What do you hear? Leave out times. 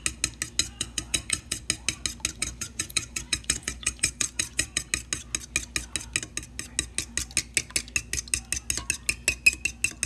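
A fork beating three raw eggs in a mixing bowl.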